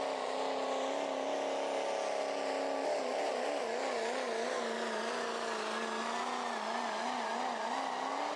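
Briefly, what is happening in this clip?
Diesel pickup truck pulling a sled at full throttle, its engine held at high revs under heavy load.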